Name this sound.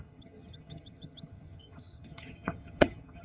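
catcher's mitt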